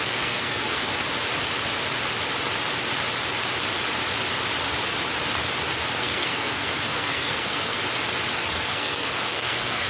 AMB FryingOnions FoleyRainStorm
Sound taken from frying onions in a pan. Foley represents rain. Captured indoors.
Sound Devices MixPre-6 and Sennheiser 416.
rain, foley, weather, storm